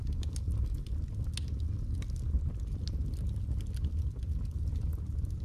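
Wood logs burning in a fireplace: a steady low rumble of flames with scattered sharp crackles and pops, one louder pop near the end.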